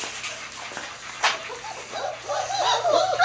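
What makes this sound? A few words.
puppy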